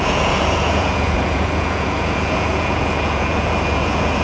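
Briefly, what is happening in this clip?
A pair of diesel locomotives hauling passenger coaches slowly out of a station. The engines rumble low and steady, while a high whine climbs slowly in pitch as the train gathers speed.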